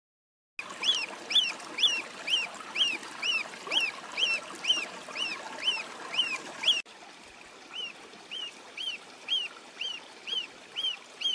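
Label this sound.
duckling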